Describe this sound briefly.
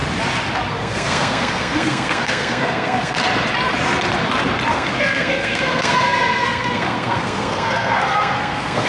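Ice hockey game ambience: background chatter and calls from spectators.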